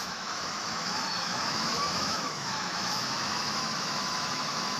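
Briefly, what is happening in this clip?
Diesel engines of a wheel loader and a hydraulic excavator working, a steady heavy-machinery noise, with engine pitch rising and falling as they rev under load.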